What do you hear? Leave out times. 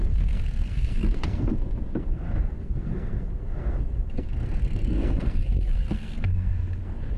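Mountain bike ridden over rough dirt singletrack and wooden trail features: tyre rumble with a steady clatter of chain and frame rattling over the bumps, and a high buzz in a few stretches.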